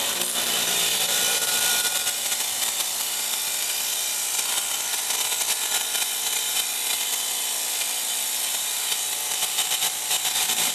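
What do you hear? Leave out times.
DeWalt 20 V cordless pressure washer (DCPW550) spraying a steady jet of water through its 15-degree fan tip onto a truck's bumper. The hiss of the spray runs over a steady hum from the pump motor.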